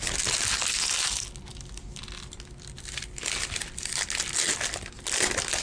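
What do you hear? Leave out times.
Foil Donruss Optic basketball card packs being torn open and their wrappers crinkled, with the cards handled in between.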